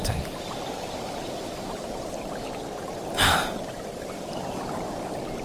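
A man's low hum in the first moment, then a single audible breath about halfway through. A steady, muffled rushing background ambience runs under both.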